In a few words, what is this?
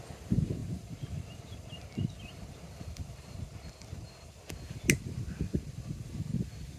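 outdoor ambience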